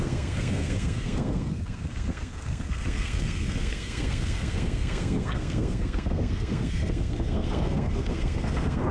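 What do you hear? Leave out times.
Wind buffeting the microphone over the rumble of a mountain bike descending a dirt trail at speed: tyres rolling over dirt and gravel, with the bike rattling and knocking over bumps.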